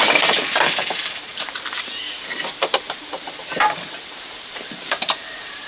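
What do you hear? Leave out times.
Split firewood logs knocked and set down one at a time on the floor of a brick wood-fired oven: a string of separate wooden clunks and clicks.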